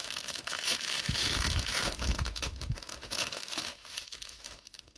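Clear plastic cello sleeve crinkling and tearing as it is pulled open by hand. The crackling is densest in the first three seconds and fades out about four seconds in.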